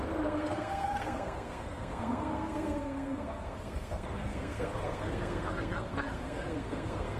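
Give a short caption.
Indistinct voices of several people talking over a steady low rumble.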